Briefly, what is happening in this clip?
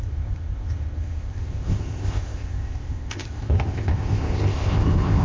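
Handling and rustling noise as a hand works along a pickup's rear bench seat and its fold-down release, over a steady low hum.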